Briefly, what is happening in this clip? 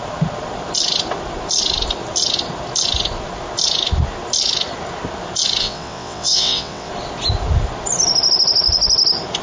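Tree pipit singing.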